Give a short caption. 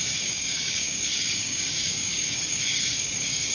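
Night chorus of singing insects, which the uploader takes for cicadas.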